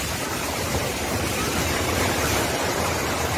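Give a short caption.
Multi-storey apartment building collapsing in an earthquake: a loud, steady rushing noise of falling concrete and debris, with a heavy low rumble underneath.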